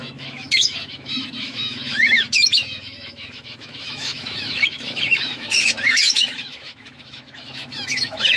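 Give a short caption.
A flock of budgerigars chattering, with quick high chirps and warbling calls that come and go in many short bursts.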